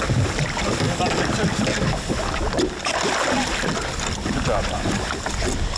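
Wind buffeting the microphone outdoors, with faint, indistinct talk from the anglers breaking through now and then.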